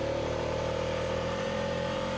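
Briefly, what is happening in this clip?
Honda Rubicon 520 ATV's single-cylinder engine running as the quad is ridden along a dirt track, its pitch rising and falling with the throttle.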